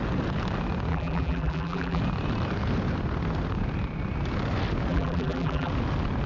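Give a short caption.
Steady, loud wind rushing over a skydiver's helmet-camera microphone during the descent, with a faint high whistle that comes and goes.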